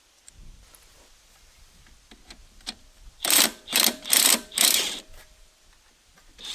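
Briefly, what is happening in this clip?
Cordless DeWALT 18V XR impact wrench hammering in short bursts as it undoes the mower's blade bolts, in three spells.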